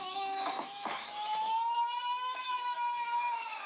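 A young child crying: one long, high wail that rises gently in pitch and falls away near the end, with a couple of knocks about a second in.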